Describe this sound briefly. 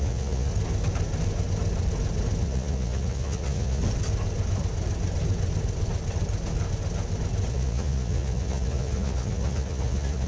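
Railroad motorcar (track speeder) running along the rails: a steady, loud low rumble of its small engine and wheels on the track.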